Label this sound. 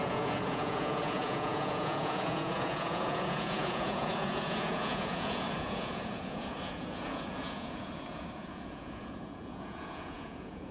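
jet airliner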